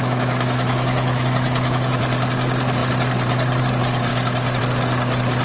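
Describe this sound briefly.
Engine idling steadily at a low, even speed.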